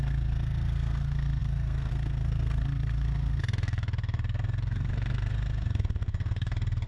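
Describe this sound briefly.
ATV engine running as the four-wheeler tows a loaded trailer through deep snow.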